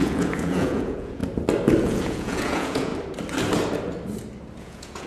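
A box cutter slitting the packing tape along a cardboard box, then the tape being pulled off the lid: a run of scraping noises with a few short knocks on the cardboard.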